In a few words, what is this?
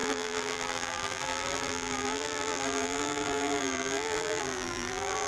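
RC aircraft motor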